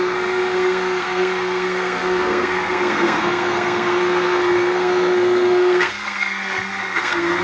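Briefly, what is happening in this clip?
A 300-watt immersion blender running in a steel pot, puréeing a chunky stew of potatoes and carrots.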